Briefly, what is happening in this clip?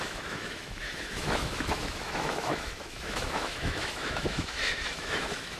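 Mountain bike descending a loose, leaf-covered dirt trail: wind rushing over the camera microphone and tyres rolling over dirt and leaves, with frequent short knocks and rattles from the bike over bumps.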